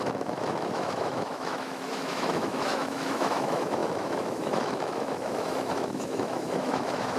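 Moving bus heard from inside: steady engine and road noise with wind rushing over the microphone, and a faint steady hum from about a second in.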